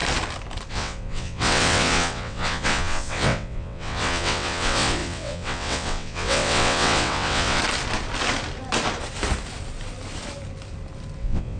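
Thin plastic carrier bags rustling and crinkling as groceries are pulled out of them, in two long stretches, with a sharp knock about three seconds in and another near the end.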